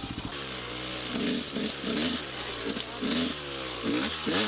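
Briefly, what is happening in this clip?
Enduro dirt bike engines revving, their pitch climbing and dropping again and again as the bikes accelerate, shift and ease off.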